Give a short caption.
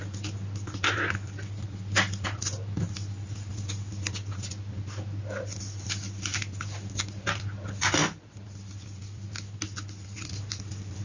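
Masking tape being peeled off the edge of a painting.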